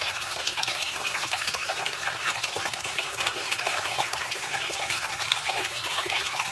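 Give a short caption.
Water steadily trickling and splashing as it falls into a small garden pond.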